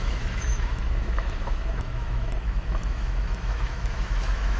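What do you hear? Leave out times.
Vehicle engine running with a steady low rumble.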